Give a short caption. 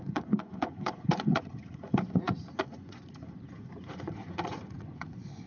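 PVC plastic shrimp-trap cages clattering as they are handled and shaken out over a pile of traps.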